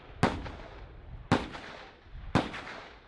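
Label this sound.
rifle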